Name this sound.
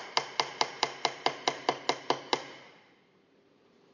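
hammer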